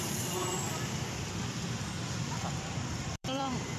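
Steady street traffic noise, vehicle engines running, with faint voices in the background. The sound cuts out for an instant near the end.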